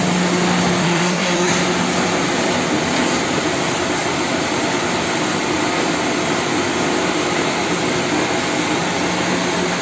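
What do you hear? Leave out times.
Steady whirring noise of bakery machinery.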